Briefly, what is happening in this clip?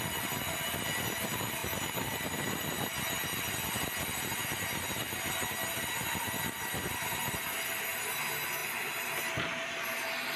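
Band sawmill's blade cutting lengthwise through a debarked meranti log: a steady high ringing whine over the rasp of the cut and the machine's running.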